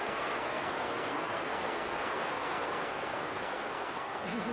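Sea surf washing on the shore, a steady rushing noise.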